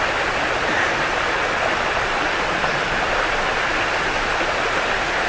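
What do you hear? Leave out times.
Small waterfall: stream water pouring over a low rock ledge, a steady rushing splash with no pauses or changes.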